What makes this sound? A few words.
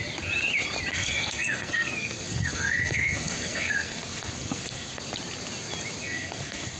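bird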